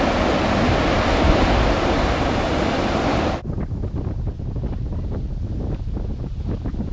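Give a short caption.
Ocean waves washing on the shore with wind buffeting the microphone.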